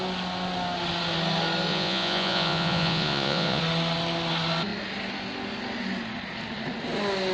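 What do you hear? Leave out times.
An engine drones steadily at a constant pitch.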